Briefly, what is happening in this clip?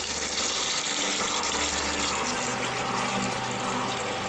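Mutton curry simmering in a pan: a steady, watery bubbling hiss.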